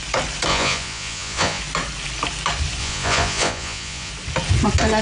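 A metal spoon stirring food in a nonstick frying pan: irregular scrapes and clinks against the pan about every half second, over a steady frying sizzle.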